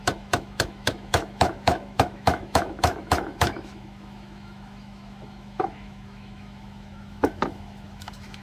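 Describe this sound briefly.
Hand tools clicking and tapping on the plastic housing of an electric chainsaw sharpener as its screws are worked loose: scattered single clicks.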